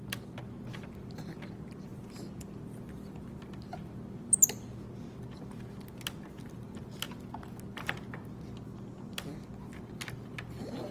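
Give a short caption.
Scattered small clicks and taps of hard plastic as a capuchin monkey handles and bites the plastic stylus of a magnetic drawing board.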